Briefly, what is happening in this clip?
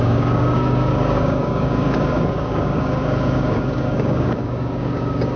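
ATV engine running steadily while the quad drives through a field, with a thin whine above the engine note.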